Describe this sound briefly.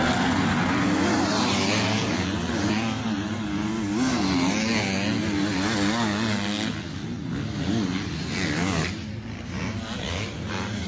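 Motocross dirt bike engines revving up and down as riders work through a rutted, muddy track. The pitch rises and falls again and again, and it dips briefly between passes.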